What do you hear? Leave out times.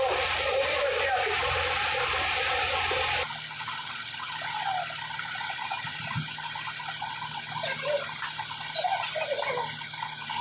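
Small, irregular wet squishing sounds of hands folding and pressing taro leaves thickly spread with gram-flour paste, over a steady background hum.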